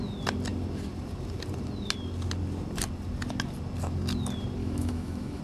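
Hand trowel digging in garden soil and wood mulch, its blade making irregular sharp scrapes and clicks as it works the dirt. A short falling whistle sounds three times over a steady low hum.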